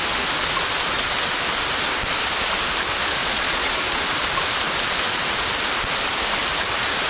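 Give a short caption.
Steady rain falling: an even, bright hiss of many drops that holds constant throughout.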